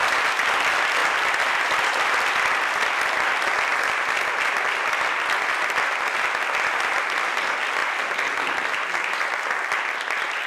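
Audience applauding: a dense, steady clapping of many hands that eases off slightly near the end.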